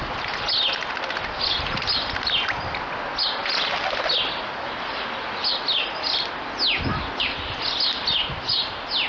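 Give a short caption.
Small songbirds calling.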